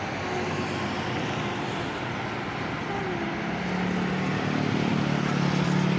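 Steady traffic noise from cars passing on a multi-lane toll road. About three and a half seconds in, a deeper engine hum joins and grows louder toward the end, as a truck passes close by.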